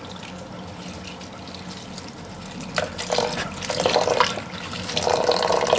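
Tap water running into a plastic basin of chopped leafy vegetables while a hand swishes and splashes the leaves to rinse out sand. The splashing grows louder from about three seconds in.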